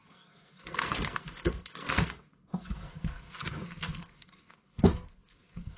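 Cardboard box and packaging being handled as an RC buggy chassis is lifted out: irregular rustling and scraping with scattered clicks, and a solid knock about four and a half seconds in.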